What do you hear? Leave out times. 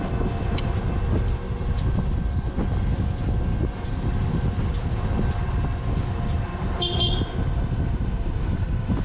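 Steady low rumble of a slowly moving open-sided vehicle heard from on board.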